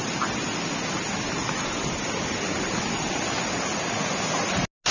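Steady rushing noise of a waterfall. Near the end it cuts off suddenly and a short, loud burst of hiss follows.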